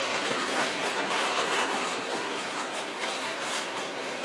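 Freight train's tank cars rolling past at close range: a steady rolling and rattling noise with repeated clicks of the wheels over the rail joints.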